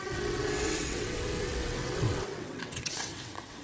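Small quadcopter drone's propellers humming, a steady pitched whine that rises a little in pitch and fades after about two and a half seconds. It is heard from a film played over an auditorium's loudspeakers.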